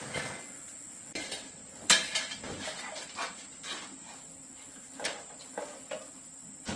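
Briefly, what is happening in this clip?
Irregular knocks, scrapes and clatter of household things being handled and moved while a house is cleared out.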